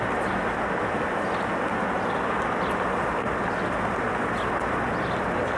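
Steady outdoor city background noise in an open stone plaza, with a few faint taps and one sharper click about three and a half seconds in.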